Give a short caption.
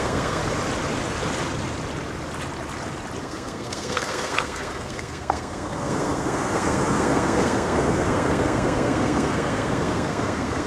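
Ocean waves and surf washing steadily, swelling and easing, with wind noise. Short high calls come through faintly now and then.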